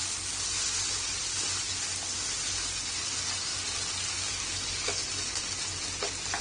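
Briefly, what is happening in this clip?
Boneless beef pieces frying with a knob of butter in a non-stick pan over high heat, sizzling steadily as a spatula stirs them.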